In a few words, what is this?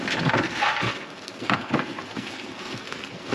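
dough mixer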